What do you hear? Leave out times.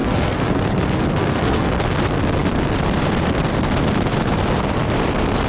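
Heavy wind buffeting the microphone over the steady running of a bass boat's Mercury outboard at speed.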